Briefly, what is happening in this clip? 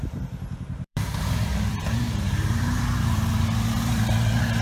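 Off-road trial buggy engines run hard under heavy load as the buggies climb a steep dirt slope, a steady, loud drone.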